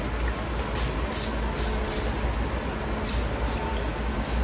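Plastic trigger spray bottle squirting in a series of short hisses, about eight of them, mostly in pairs.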